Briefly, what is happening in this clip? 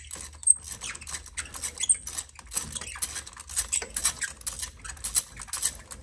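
Socket ratchet clicking in rapid repeated strokes as an old spark plug is unscrewed from the engine.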